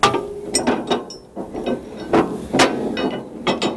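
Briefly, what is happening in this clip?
Steel three-point hitch upper link being fitted and adjusted between a skid steer adapter and a finish mower.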